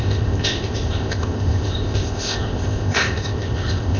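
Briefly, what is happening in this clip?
Metal spatula scraping and clicking against a stainless steel frying pan as pancakes are turned, with scattered sharp clinks.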